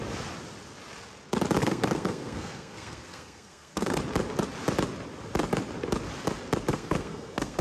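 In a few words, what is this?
fireworks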